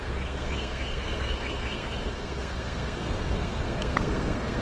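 Steady rush of flowing creek water with a low rumble under it, while a songbird sings a quick series of short down-slurred notes, about four a second, over the first two seconds. A single sharp tick about four seconds in.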